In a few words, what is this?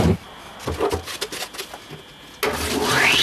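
table saw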